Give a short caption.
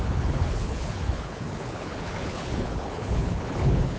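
Shallow submarine volcanic eruption breaking through the sea surface: a steady rushing noise of churning water and steam over a low rumble.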